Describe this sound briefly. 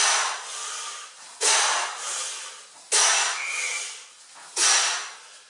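A man's forceful breathing during a Tabata exercise.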